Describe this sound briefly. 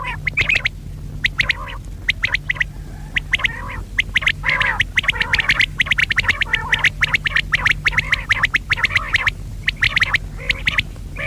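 Recorded game bird calls.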